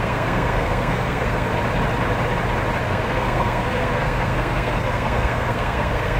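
Steady hiss with a low hum and faint steady tones, with no distinct events; the low hum swells slightly near the end.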